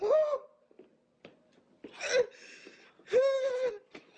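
A woman crying out in anguish, with four loud, wailing cries about a second or so apart, the third held longest, and quieter sobbing between them.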